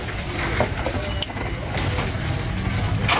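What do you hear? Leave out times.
A small engine running steadily at low speed, with irregular sharp clicks and cracks over it.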